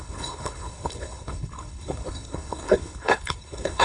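Close-miked chewing and small mouth clicks of someone eating meatballs. A few sharp clicks come near the end as a wooden spoon scoops rice against a ceramic bowl.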